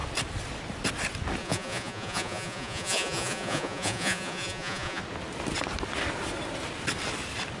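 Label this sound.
digging tool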